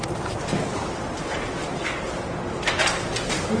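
Steady background hiss with a few faint, short scuffs, the clearest about three seconds in.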